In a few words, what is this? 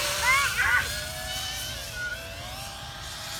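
drone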